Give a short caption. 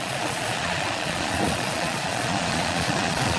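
Ocean surf breaking and washing over a rocky shore.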